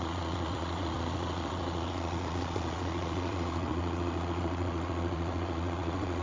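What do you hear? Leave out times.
A motor vehicle engine idling.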